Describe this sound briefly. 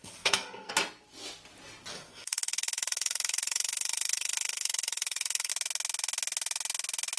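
Metalworking by hand on sheet steel.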